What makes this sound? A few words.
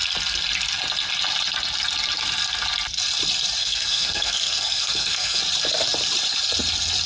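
running water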